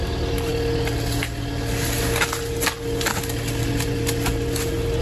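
Engine idling steadily, with a few sharp snaps and crunches of footsteps on brush and dry sticks around the middle.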